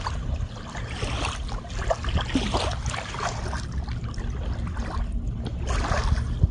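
Small river waves lapping and trickling over a sandy shoreline in irregular little splashes, over a steady low rumble.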